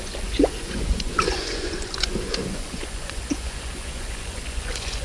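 Muffled water sloshing and gurgling with scattered small clicks and knocks as an arm feels along under tree roots in the riverbank, heard through a camera held half-submerged at the water's surface.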